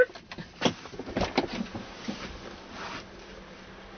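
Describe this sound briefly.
Tesla Model S driver's door opened and the driver climbing out.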